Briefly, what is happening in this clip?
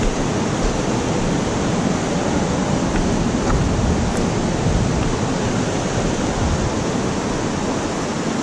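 Steady rushing of river water close by.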